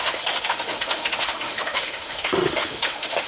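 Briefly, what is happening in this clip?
Night chorus of tropical insects and frogs, a dense rapid clicking and chirping.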